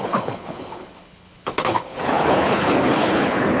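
A loud, steady rush of wind and water on a sailing yacht's deck in a squall. It comes in suddenly about two seconds in, after a brief quiet dip.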